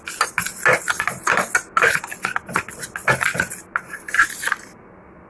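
Metal spoon scraping and clinking against a steel bowl as it stirs a wet paste, in quick irregular strokes that stop about a second before the end.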